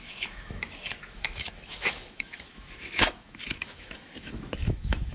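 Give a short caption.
Hoof knife paring and scraping the sole of a horse's hoof: a quick run of short scrapes and clicks.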